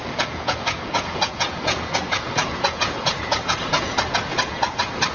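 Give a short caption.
A British Rail Class 37 diesel locomotive's engine running just after a cold start.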